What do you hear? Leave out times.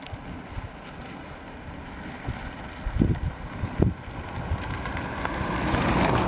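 A car approaching along the road and passing close by.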